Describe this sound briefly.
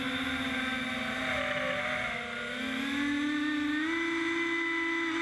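FPV quadcopter's brushless motors and propellers whining, heard from the GoPro on the quad's own frame. The pitch rises and falls with the throttle.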